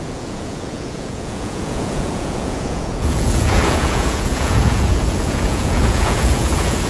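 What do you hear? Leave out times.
Strong squall wind blowing over a sailboat, buffeting the microphone with a heavy low rumble, over the rush of rough, white-capped water.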